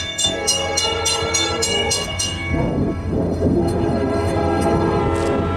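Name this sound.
crossing bell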